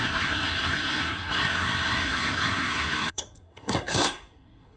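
Electric food processor running steadily, chopping a load of chickpeas, then cutting off abruptly about three seconds in. A few loud knocks follow about half a second later.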